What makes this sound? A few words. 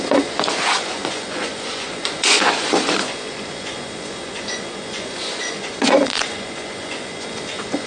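switch clicks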